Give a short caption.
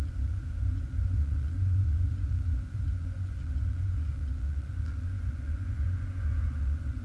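Steady low rumble of a car driving at low town speed, heard from inside the cabin: engine and tyre noise on the road.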